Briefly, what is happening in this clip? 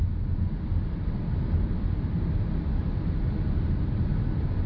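Cabin noise of a 2020 Mazda CX-30 cruising at highway speed: a steady low road-and-tyre rumble with its engine running under it, broken by a few short light thumps.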